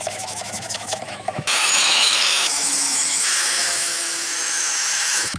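A brush scrubbing a rusty steel cleaver blade in soapy water in repeated strokes. About one and a half seconds in, an angle grinder starts grinding the blade: a loud steady hiss with a faint motor whine. It cuts off just before the end, and a few short clicks follow.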